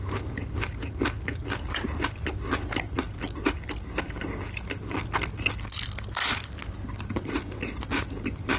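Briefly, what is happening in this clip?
Close-miked eating of an open-faced dark-bread sandwich topped with cheese and raw radish slices.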